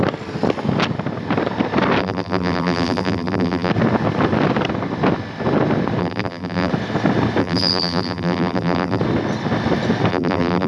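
Wind buffeting the microphone of a moving motor scooter, with road and engine noise underneath. A brief high-pitched chirp comes about seven and a half seconds in.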